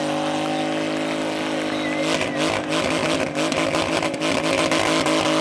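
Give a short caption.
Triumph Rocket III's 2.3-litre three-cylinder engine held at high revs through a stationary burnout, the rear tyre spinning and smoking on the asphalt.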